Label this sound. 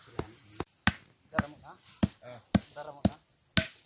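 knocking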